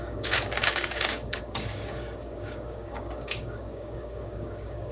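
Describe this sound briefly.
Irregular light clicks and taps of hardened chocolate-covered pretzels being peeled off a silicone baking mat on a metal sheet pan and set down on parchment paper, with brief clusters of handling noise scattered through, over a faint steady hum.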